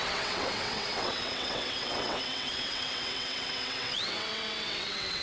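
X550AIOP quadcopter's electric motors and propellers whining in flight. Several high tones wander in pitch as the throttle changes, dipping sharply and springing back up about four seconds in. A steady hiss lies underneath, heard through the FPV downlink's audio.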